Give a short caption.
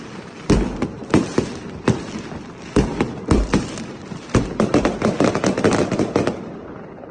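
A close fireworks display.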